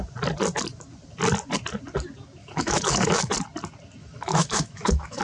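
Macaque chewing food, with crunching and crackling in short irregular bursts, about six of them.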